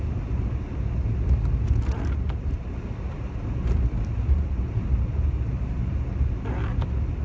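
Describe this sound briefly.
Car cabin noise on a wet road.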